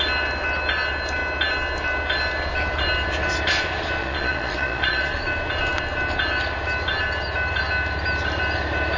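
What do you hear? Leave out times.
BNSF diesel freight locomotives rumbling as the train slowly gets under way, with a bell ringing steadily over them.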